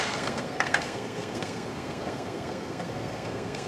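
Light plastic clicks and taps of small wrestling action figures being handled on a toy ring: a sharp burst at the very start, a couple of faint taps about a second in, then low steady hiss.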